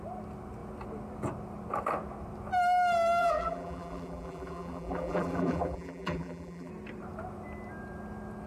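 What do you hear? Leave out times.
Wooden pallets being handled on a pickup's bed: scattered knocks and thuds over a steady low hum.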